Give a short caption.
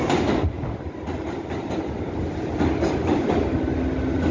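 New York City IRT subway train pulling into the station and running along the platform, a loud steady rumble of wheels on rail with rapid clicking.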